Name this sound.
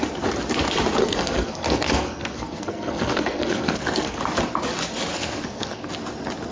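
sugar mixing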